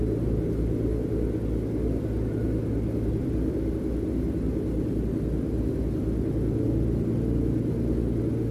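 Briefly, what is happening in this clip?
A fishing boat's engine idling steadily: a low rumble with a regular throb.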